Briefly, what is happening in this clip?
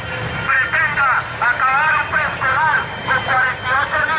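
Voices too unclear to make out words, over a steady low rumble of street traffic.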